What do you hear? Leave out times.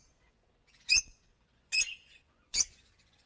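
Rosy-faced lovebirds calling.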